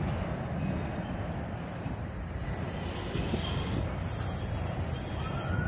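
Freight train autorack cars rolling past: a steady rumble of steel wheels on rail with a few light clanks. About five and a half seconds in, a siren starts wailing, rising in pitch and holding.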